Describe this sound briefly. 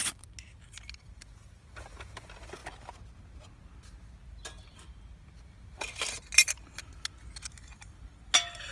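A ferro rod struck with a few sharp scrapes over a Trangia spirit burner, lighting it. Later comes a run of metallic clinks and rattles as a stainless steel pot is set on a small metal folding stove, the last of them ringing briefly.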